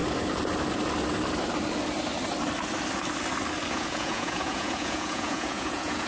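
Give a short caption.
Electric water-pump motors running steadily.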